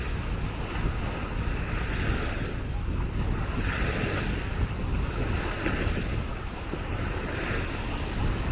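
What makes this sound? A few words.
sea waves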